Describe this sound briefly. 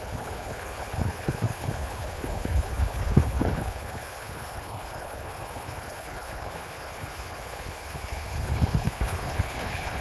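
Hornby OO-gauge Merchant Navy model locomotive and its twelve-wheel Pullman coaches running along the track: a steady rattle and hum of motor and wheels on the rails, growing louder as the train comes close. A few low thumps and clicks sound now and then.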